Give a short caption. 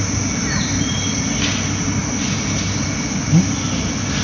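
A steady high-pitched drone of rainforest insects.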